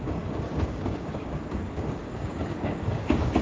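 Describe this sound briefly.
JR Shikoku KiHa 185 series diesel railcar, coupled to a KiKuHa 32 trolley car, running into a station at low speed. Its rumble grows steadily louder as it approaches.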